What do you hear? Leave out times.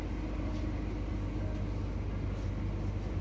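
MTR South Island Line S-Train running steadily from a tunnel into a station, with a low rumble and hum.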